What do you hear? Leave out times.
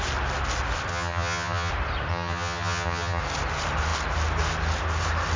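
Paint roller worked back and forth over the rough concrete of a bunker dome: a steady rubbing.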